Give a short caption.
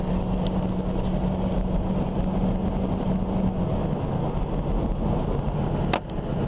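Car driving, heard from inside the cabin.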